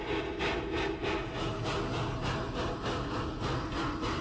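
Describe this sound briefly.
Wood-fired narrow-gauge steam locomotive working.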